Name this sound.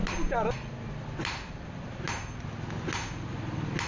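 hammer on anvil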